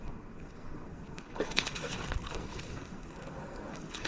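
Small irregular splashes and drips of lake water as a hooked fish is brought in at the surface, starting about one and a half seconds in.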